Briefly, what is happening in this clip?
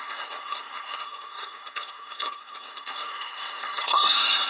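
Tupman carriage clock ticking faintly.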